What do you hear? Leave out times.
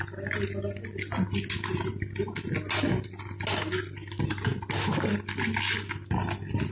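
A dog eating raw meat from a stainless steel bowl: faint, irregular wet chewing and smacking sounds.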